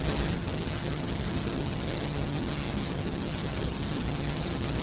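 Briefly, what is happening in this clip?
Steady rush of air over the microphone of a small camera riding on a flying model airplane.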